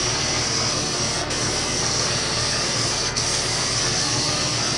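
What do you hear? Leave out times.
Iwata LPH 400 gravity-feed HVLP spray gun spraying paint, a steady loud hiss over a low hum.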